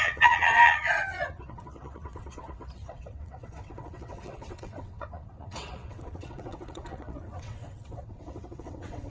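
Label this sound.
rooster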